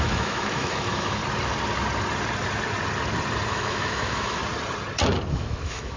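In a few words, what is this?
car engine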